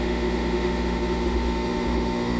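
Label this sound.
coffee machine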